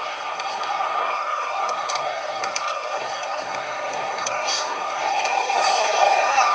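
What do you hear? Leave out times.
Sound decoder in a model ÖBB Taurus electric locomotive playing the Taurus traction sound as the train pulls away.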